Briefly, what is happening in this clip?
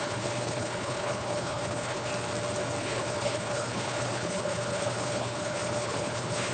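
Chopped tomatoes and garlic frying gently in oil in a pan, a steady soft sizzle with a low steady hum underneath.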